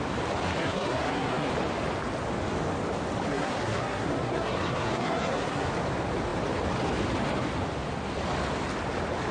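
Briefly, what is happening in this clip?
Sea waves washing onto a beach.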